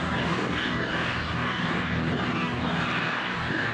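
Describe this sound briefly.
Beechcraft Bonanza (BE33) single-engine propeller airplane at takeoff power passing close by.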